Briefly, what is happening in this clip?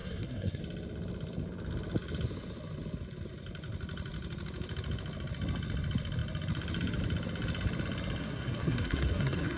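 Single-cylinder diesel engine of a Kubota-type two-wheel walking tractor chugging under load as it hauls a loaded rice trailer through mud, growing louder as it comes closer.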